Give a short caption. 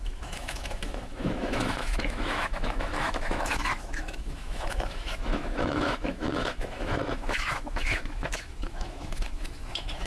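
Close-up crunching and chewing of soft, flavoured powdery ice. A metal spoon scrapes through the ice in a plastic tub. The crackling is dense and irregular throughout.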